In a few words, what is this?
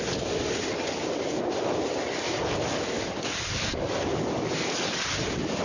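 wind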